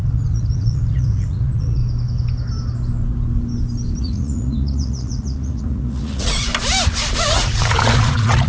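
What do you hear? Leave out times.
Small birds chirping over a steady low hum.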